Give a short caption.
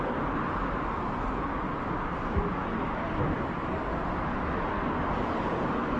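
Busy city street at night: steady traffic noise from the road alongside, with the voices of passing pedestrians.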